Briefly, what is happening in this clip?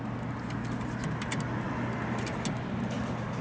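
Small screwdriver clicking and scraping against the retaining screws and plastic of a headlight housing while fastening an HID xenon bulb in place.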